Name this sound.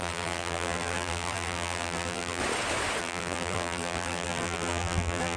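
stream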